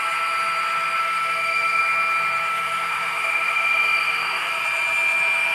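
A model locomotive sound decoder plays a steady diesel locomotive engine sound through its small onboard speaker, heard as a level hum with several fixed high-pitched tones.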